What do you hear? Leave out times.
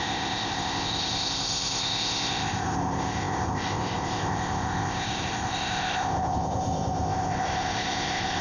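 Small airbrush compressor running with a steady motor hum, under the hiss of a Master Airbrush G22 spraying paint. The hiss swells and fades several times as the trigger is worked.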